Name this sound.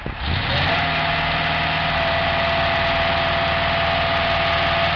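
car engine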